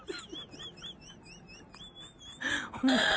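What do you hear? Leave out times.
High-pitched, rapid laughter, heard as a quick run of short rising-and-falling notes under a warbling high tone.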